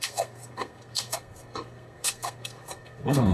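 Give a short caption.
Wet mouth sounds from a man savouring a drink.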